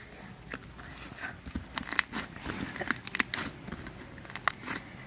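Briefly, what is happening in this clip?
Slime being squished and worked by hand, giving irregular small sticky clicks, pops and crackles.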